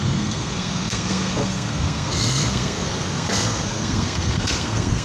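A few sharp clicks and a short scrape of a front-loading washing machine's plastic panel parts being handled and fitted, over a steady low background hum; the sound cuts off abruptly near the end.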